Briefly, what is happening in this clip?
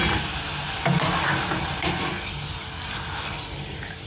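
Hot oil sizzling in a saucepan of frying chips, with the metal wire mesh strainer knocking and scraping against the pan as the chips are lifted out.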